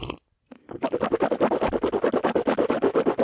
sip and mouth swish
Water sip with mouth swish. Recorded on RE-20 in treated room.
Thank you for using my sound for your project.
bar, drink, drinking, human, liquid, male, man, mouth, mouth-wash, sip, sipping, slurp, swish, swishing, water